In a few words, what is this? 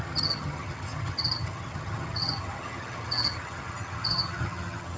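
cricket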